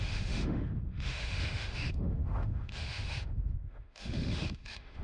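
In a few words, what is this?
fishing reel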